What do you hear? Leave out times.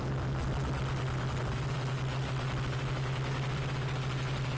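Yuneec Q500+ quadcopter drone's motors and propellers running with a steady loud hum and rushing noise.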